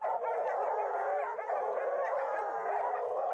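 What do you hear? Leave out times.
Hounds baying and howling at a cornered big cat, loud and almost without pause, the calls wavering in pitch and broken only by a few short gaps.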